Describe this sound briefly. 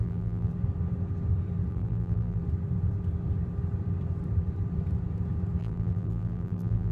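Steady drone of a Boeing airliner's passenger cabin: engine and air-system noise, heavy in the low end with a faint steady hum above it.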